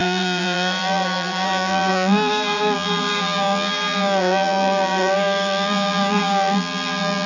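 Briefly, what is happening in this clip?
Two-stroke chainsaw on an Alaskan chainsaw mill running at full throttle under load as it rips lengthwise through a cedar log, holding a steady high engine note.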